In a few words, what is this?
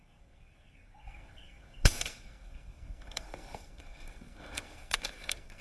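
air rifle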